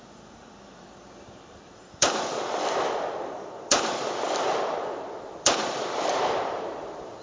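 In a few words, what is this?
revolver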